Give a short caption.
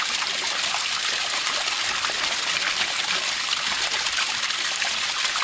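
A small, narrow waterfall about 1.8 m high falling from a clay step and splashing steadily into a shallow pool at its foot: a continuous hissing trickle of water.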